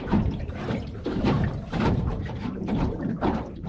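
Gusty wind buffeting the microphone, with water knocking at an aluminium drift boat's hull. It is an irregular, rough rumble with no motor running: the trolling motor has just been shut off.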